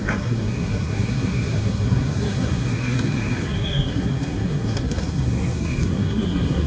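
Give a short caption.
Many motorcycles riding past in a slow column, engines running with occasional revving, and short horn beeps sounding repeatedly in small groups throughout.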